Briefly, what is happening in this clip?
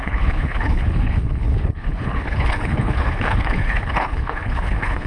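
Mountain bike ridden down a loose gravel and rock trail: tyres crunching and the bike rattling over stones, with wind rumbling on the camera microphone.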